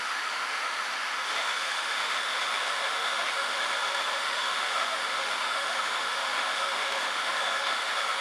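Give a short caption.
Homemade metal lathe running.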